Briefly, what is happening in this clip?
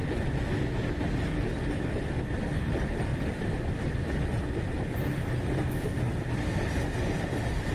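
Freight train of new BOXNHL open-top wagons rolling past, its wheels giving a steady rumble on the rails. A faint steady high tone runs above the rumble.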